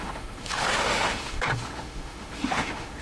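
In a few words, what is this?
water splashing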